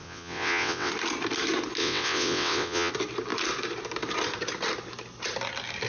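Thin plastic water bottle crinkling and crackling as it is cut into strips, with many irregular sharp clicks.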